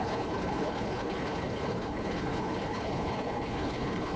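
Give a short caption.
Helicopter engine and rotor noise heard from inside the cabin in flight: a loud, steady drone with a thin, steady high whine over it.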